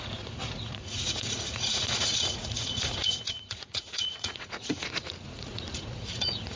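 Rustling and light crackling of dry grass and leaves being disturbed, with scattered sharp clicks in the middle stretch and a few brief, thin, high squeaks.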